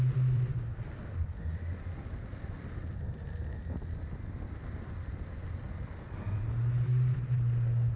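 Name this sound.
motorcycle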